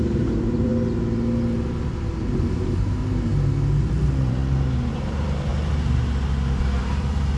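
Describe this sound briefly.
Side-by-side UTV engine running and revving unevenly, its pitch rising and falling in short pushes as it crawls over the quarry rock.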